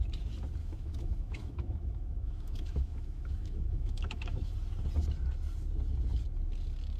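Jeep Gladiator driving: a steady low rumble of engine and tyres, with scattered light clicks and knocks.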